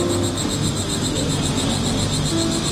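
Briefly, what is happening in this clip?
Chirping insects in a steady chorus of fast, evenly pulsing high chirps, with scattered short lower calls.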